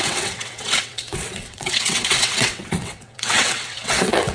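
Plastic packing material and bubble wrap crinkling and rustling as it is pulled out of a cardboard box, with a few brief thumps.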